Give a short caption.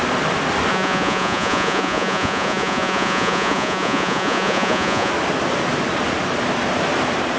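Montreal Metro MR-73 car running steadily on its rubber tyres, heard from inside the car: a constant loud rush with a steady low hum beneath it.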